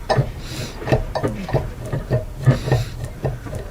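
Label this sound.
clamps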